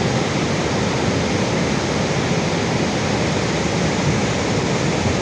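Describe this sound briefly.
Flash flood: a muddy debris flow of floodwater and stones rushing down a mountain river, a steady noise without a break.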